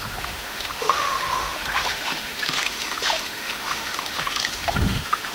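Cold spring water trickling and splashing as it is scooped up in cupped hands to drink, with many small irregular splashes and a low bump about five seconds in.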